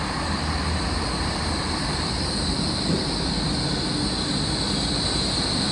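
GWR Class 800 Intercity Express Train coming into the platform and passing close by, a steady rumble growing louder. A high squeal from the wheels or brakes grows stronger as the coaches go by.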